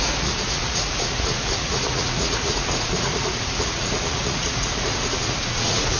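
Graphite pencil scratching on drawing paper in quick, short back-and-forth shading strokes, stopping shortly before the end.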